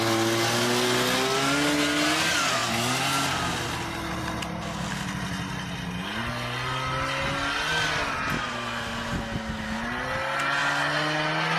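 Ockelbo Poro snowmobile engine running while being ridden, its pitch rising and falling several times as the throttle is opened and eased. It is loudest in the first few seconds and a little quieter after that.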